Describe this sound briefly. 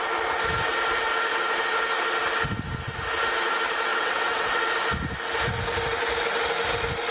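Metal lathe running steadily with a constant whine while a carbide boring bar cuts inside a spinning brass workpiece.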